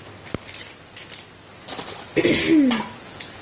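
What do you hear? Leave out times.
Small plastic clicks and taps as an old mobile phone is handled.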